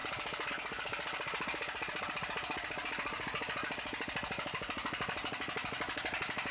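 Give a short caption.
Eicher 241 tractor's single-cylinder diesel engine working hard under full load while hauling a loaded trolley, a fast, steady, even stream of loud exhaust beats.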